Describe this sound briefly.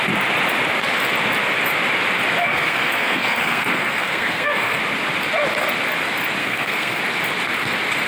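Steady rush of a flooded river's water.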